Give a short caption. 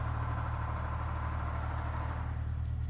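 Small motor boat's engine running steadily with a low hum while the boat pushes through broken river ice.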